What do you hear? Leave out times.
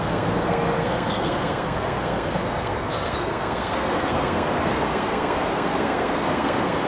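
A steady rushing noise, like wind or moving water.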